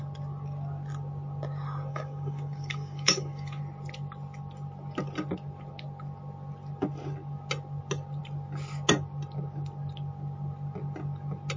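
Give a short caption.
Eating sounds: a metal spoon clicking and scraping on a glass plate, in scattered sharp taps with a few louder knocks, over a steady low hum.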